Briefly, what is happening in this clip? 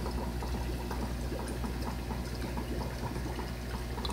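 Fish tank's filter running: water trickling steadily over a low hum.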